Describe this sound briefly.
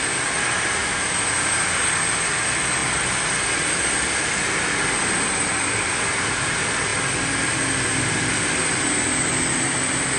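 A machine running steadily.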